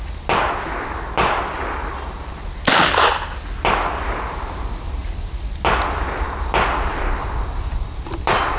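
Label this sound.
gunshot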